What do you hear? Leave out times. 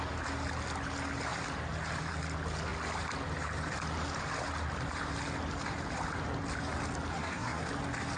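Steady low drone and hiss echoing inside a concrete tunnel, with a low hum and many small scattered crackles and ticks.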